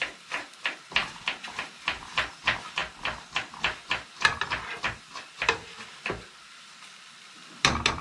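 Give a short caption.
A metal spoon tapping and clattering against a non-stick frying pan while a thin crepe is loosened and turned.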